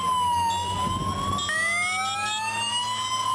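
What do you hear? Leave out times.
Wailing sirens of a police motorcycle escort, rising and falling slowly.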